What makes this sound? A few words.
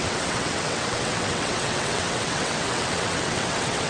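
waterfall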